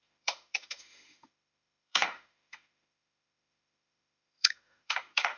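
Typing on a computer keyboard: about eight separate key presses in three short groups with pauses between them.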